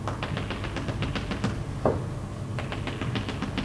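Chalk tapping on a blackboard in quick runs of short, sharp taps as a row of small dashes is drawn along a plot axis: about a dozen taps in the first second and a half, then another run of taps after a brief pause.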